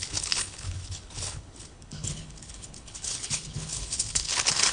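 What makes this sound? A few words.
aluminium foil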